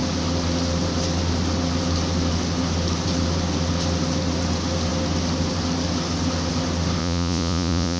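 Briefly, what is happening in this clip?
Steady rain falling, with a constant low hum running under it.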